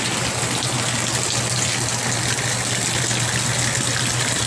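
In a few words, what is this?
rain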